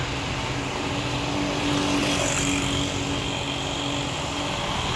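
Street traffic: cars and motorcycles passing on the road, with a steady engine hum strongest about two seconds in.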